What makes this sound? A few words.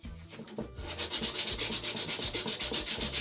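sanding block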